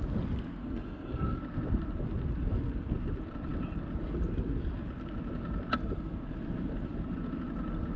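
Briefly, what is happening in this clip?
Wind buffeting the microphone on a moving bicycle, with a steady low rumble of tyres rolling on an asphalt trail.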